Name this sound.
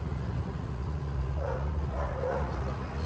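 garden hose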